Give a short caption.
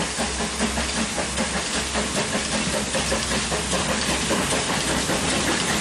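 A two-foot-gauge Henschel "Monta" tank steam locomotive working past with a coach: a quick, even chuff of exhaust over hissing steam around the cylinders, growing steadily louder as it approaches.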